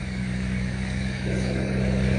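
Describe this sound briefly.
Kubota DC-105X combine harvester's diesel engine running steadily under load as it cuts and threshes rice.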